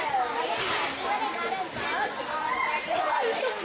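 Many children's voices talking and calling over one another at once, a steady background chatter.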